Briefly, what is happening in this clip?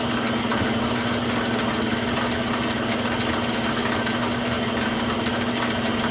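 Metal lathe running at slow speed under power feed for thread-cutting, a steady motor and gear hum with a thin high whine, while the threading tool takes a light pass on the rifle barrel.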